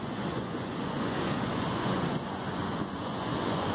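Wind buffeting the microphone of a moving camera: a steady, rough, low rumble with no distinct events.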